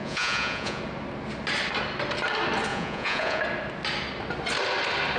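A series of metal knocks, clinks and scrapes, about six in all, as a heavy Subaru STI transmission case is shifted and knocked against the saddle of a transmission jack.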